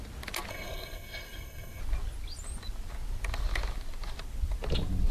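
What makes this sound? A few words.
fishing reel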